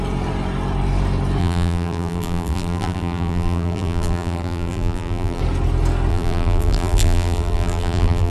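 A motor vehicle's engine running steadily at low speed, a low, even hum with road and wind noise. A few faint light clicks.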